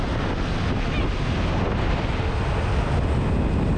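Steady rush of wind and aircraft engine noise through the open door of a skydiving jump plane, with wind buffeting the microphone.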